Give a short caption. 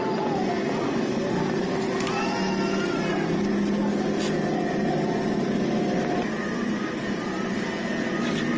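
Small electric motor and gears inside a cardboard model diesel engine running with a steady whirring hum.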